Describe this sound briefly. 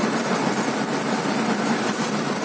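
Steady road and engine noise inside a moving car's cabin, an even rumble with a low steady hum.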